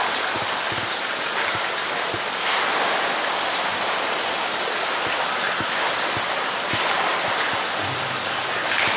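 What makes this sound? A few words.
water splashing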